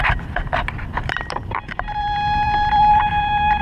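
Sharp clicks and knocks from the radio-controlled trainer plane being handled close to its onboard camera, then a steady whine that starts about halfway through and holds.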